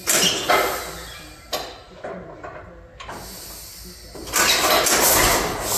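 Old crawler tractor's large engine being turned over for a start, with sharp thumps early on and one louder burst about four and a half seconds in as it fires once without catching and running.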